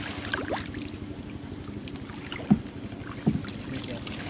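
Water splashing and sloshing as a man wades chest-deep and pulls water hyacinth from a bamboo fence, over a steady low chugging engine hum. Two brief louder sounds come a little past the middle.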